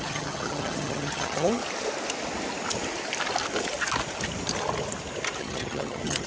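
Wind buffeting the microphone over the wash of surf on a rocky shore. The rumble eases about one and a half seconds in, and a few sharp clicks are scattered through.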